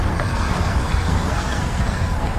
Crete, sea at the road
Galatas, Greece, 28 April 2019, 14:30